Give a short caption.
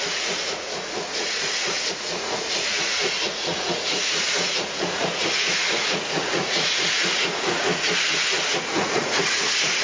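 DB class 01.10 three-cylinder steam locomotive 01 1075 working hard under load, its exhaust beating in an even rhythm over hissing steam from around the cylinders. It grows steadily louder as it approaches and passes close by.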